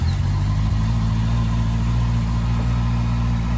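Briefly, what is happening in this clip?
Honda CBR650R's inline-four engine starts and settles into a steady idle.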